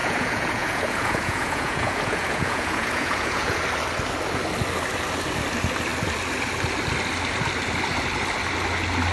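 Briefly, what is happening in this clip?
Creek water running steadily over a small rocky cascade into a pool.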